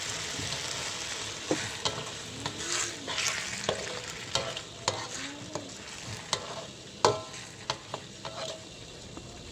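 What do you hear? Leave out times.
Barnacle meat frying in a wok, sizzling steadily while a metal spatula stirs and scrapes it.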